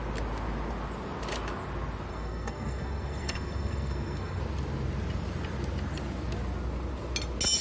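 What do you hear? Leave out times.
Light metallic clicks and clinks of clutch plates and a hand tool as a Honda EX5 motorcycle clutch is fitted onto the engine.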